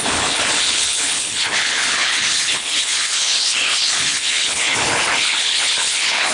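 Compressed air hissing from a blow gun, blowing a freshly rinsed connecting rod dry; a steady hiss that wavers a little in strength.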